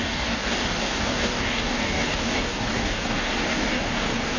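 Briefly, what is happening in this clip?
GBRf Class 73 electro-diesel locomotive 73204 running with yellow de-icing GLV vans past the listener.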